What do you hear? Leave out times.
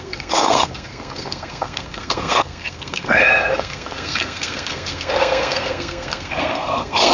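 A person slurping and chewing instant black-bean noodles: several loud, short slurps in two clusters, with wet chewing between them.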